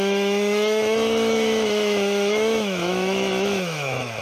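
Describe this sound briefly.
Two-stroke chainsaw revved to full throttle in bursts and dropping back to idle between them.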